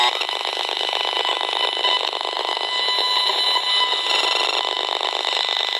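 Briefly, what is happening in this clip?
Esmog Spion electrosmog meter's loudspeaker turning a Powerline adapter's mains-data signal into a dense, rapid crackling buzz with a few steady high tones, held near the adapter.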